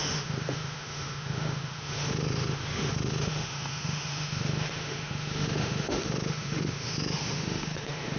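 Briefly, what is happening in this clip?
Domestic cat purring steadily, close to the microphone, while being stroked, with a few soft clicks and rustles of hand and fur.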